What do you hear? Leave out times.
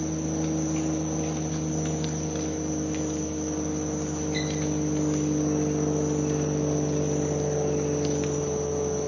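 Insects trilling steadily at a high pitch, with a low droning hum beneath them whose pitch slowly falls over the course of about half a minute.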